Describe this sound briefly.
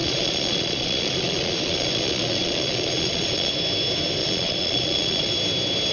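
Aero L-29 Delfín's Motorlet M-701 turbojet heard from inside the cockpit: a steady loud roar of engine and airflow over the canopy.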